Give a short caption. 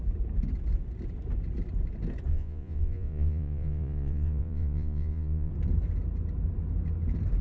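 Steady low rumble of a car's engine and tyres on a wet road, heard inside the moving car's cabin.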